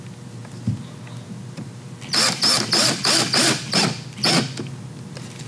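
Cordless drill/driver driving a small screw into the wooden pedalboard side to fasten the IEC socket, run in about seven short trigger bursts over two seconds as the screw seats. A light knock comes about half a second in.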